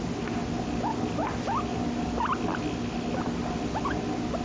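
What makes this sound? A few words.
guinea pig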